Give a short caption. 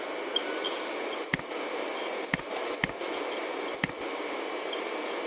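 Six sharp, single computer mouse clicks at irregular intervals over a steady hiss of microphone noise.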